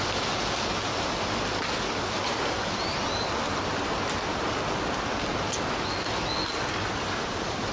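Steady outdoor hiss, with a few short high chirps and scattered light ticks.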